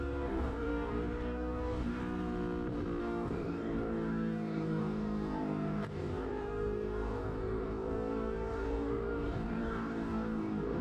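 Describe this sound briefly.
Yamaha MT-03's parallel-twin engine breathing through an SC-Project full exhaust, ridden at highway speed. Its pitch climbs under throttle and drops back again and again as the rider rolls on and off.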